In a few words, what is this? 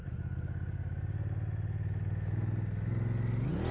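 motorcycle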